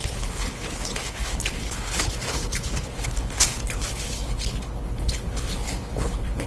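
Flaky butterfly puff pastry (나비파이) being pulled apart by hand, its layers crackling and crumbling in many small close-up crackles, with one sharper snap about three and a half seconds in. Near the end a piece is bitten and chewed.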